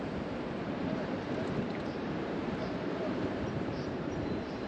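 Steady rush of flowing river water, mixed with wind on the microphone.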